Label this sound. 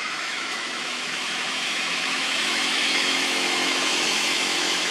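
engine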